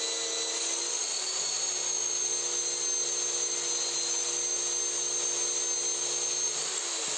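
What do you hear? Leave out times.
Portable handheld band saw cutting through a steel ring blank clamped in a vise, its motor running steadily under load.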